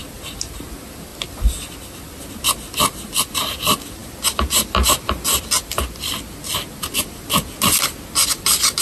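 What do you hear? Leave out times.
Pencil sketching on textured sketchbook paper.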